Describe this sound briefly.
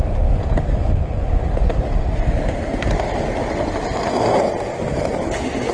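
Skateboard wheels rolling over rough concrete, a steady rumble with scattered small clicks and knocks.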